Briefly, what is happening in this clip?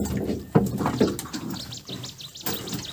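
Sharp knocks and thumps on a wooden boat.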